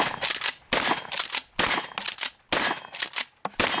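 Mossberg 590S Shockwave 12-gauge pump-action firing five shots of birdshot target load about a second apart. Each shot is followed by a quick two-part clack of the pump being racked back and forward.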